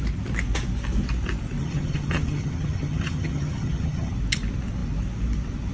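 A person chewing a mouthful of food with the mouth closed: scattered soft mouth clicks and smacks over a steady low background hum.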